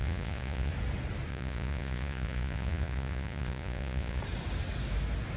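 Steady outdoor street noise: a heavy, uneven low rumble of traffic mixed with wind buffeting the microphone.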